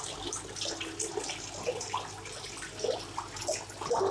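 Small clicks and rustles of a power adapter and its cable being handled and plugged in. About four seconds in, the portable AC-washing pump unit switches on with a steady hum.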